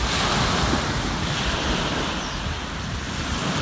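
Sea waves washing, with wind rumbling on the microphone.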